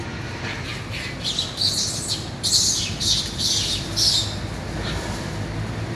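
A run of short, shrill animal calls, about seven in under three seconds, then stopping.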